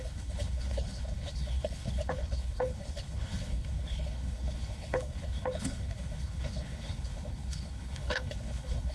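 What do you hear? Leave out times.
A bell clinking now and then at one steady pitch, in single strokes and quick pairs at uneven intervals, over a low steady rumble.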